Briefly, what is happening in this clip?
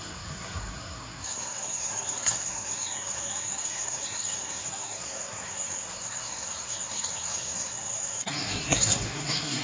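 Field recordings of wild birds calling, in several cut clips: the first has a steady high tone behind it.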